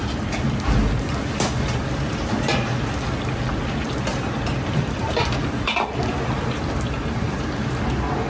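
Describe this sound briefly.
Oil bubbling and sizzling as food deep-fries in a large iron wok over a steady low rumble from the gas wok burner. Several short metallic clinks come as the ladle and wire strainer knock against the wok.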